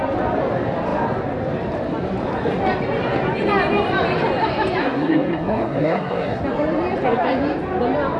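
Chatter of several people talking at once, with nearby voices clearest in the middle.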